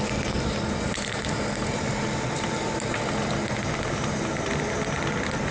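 Steady road and engine noise of a car driving along, heard from inside the moving car, with a few light clicks.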